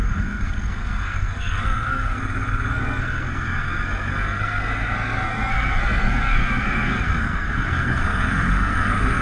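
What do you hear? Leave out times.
Honda Africa Twin XRV750 V-twin motorcycle engine running as the bike rolls out and pulls away.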